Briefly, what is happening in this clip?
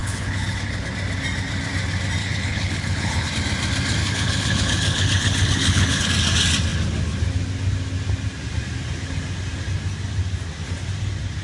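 An Amtrak GE Genesis diesel locomotive passes at speed with its passenger train.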